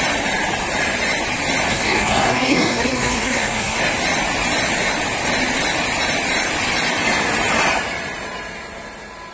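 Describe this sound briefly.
Indian Railways express trains passing a level crossing at speed, coaches and wheels running past with a steady rushing clatter.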